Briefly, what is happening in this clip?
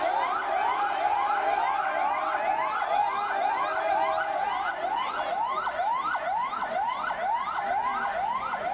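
Ambulance siren sounding a fast yelp.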